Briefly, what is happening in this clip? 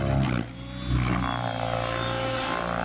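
Align T-Rex 600E electric RC helicopter flying aerobatics: a high, wavering motor-and-gear whine over the swish of the rotor blades, rising and falling in pitch as the pilot throws the helicopter through manoeuvres.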